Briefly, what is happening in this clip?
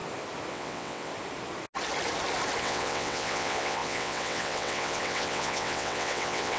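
Shallow stream flowing over stones, a steady water noise.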